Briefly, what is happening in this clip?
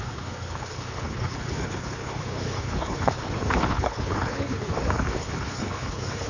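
Motorcycle engine running steadily as it rides along a road.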